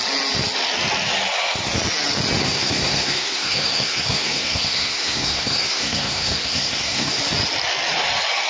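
Electric angle grinder running steadily with a high motor whine, its abrasive disc grinding down the weld bead on aluminium sheet.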